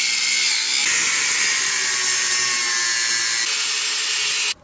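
Angle grinder with a cut-off wheel running and cutting into the metal housing of a hydraulic active engine mount held in a vice. It is a steady high grinding hiss that gets a little louder about a second in and cuts off suddenly near the end.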